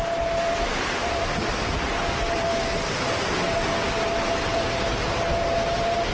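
Wind and sea water rushing past an ocean-racing trimaran under way, a steady noise with a thin high whistle that drops out and comes back several times.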